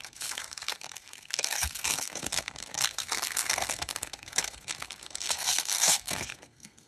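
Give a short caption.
A foil-wrapped 1993 Donruss baseball card pack crinkling and tearing as it is ripped open by hand.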